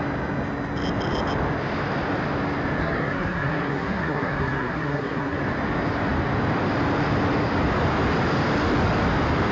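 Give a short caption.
Loud, steady rush of airflow and propeller noise picked up by a camera mounted on an RC Extra 300 aerobatic plane in flight.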